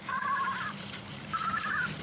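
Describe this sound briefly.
Small terriers whining in repeated high-pitched bouts, about seven of them, while they nose and dig together in dry leaves, over a light crackle of rustling leaves.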